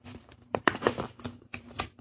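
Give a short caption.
Sheet of printer paper being folded, pressed and shaped by hand: irregular bursts of rustling, crinkling and crisp clicks, with short pauses between handfuls of work.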